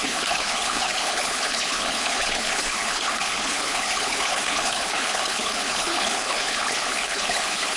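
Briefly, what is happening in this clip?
Small stream flowing: a steady rush of running water with fine splashing, even throughout.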